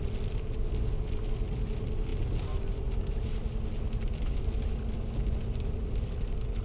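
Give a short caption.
Rain on the windshield and wet-road tyre noise heard inside a pickup truck's cab while driving on a highway: a steady rushing hiss over a low, even hum.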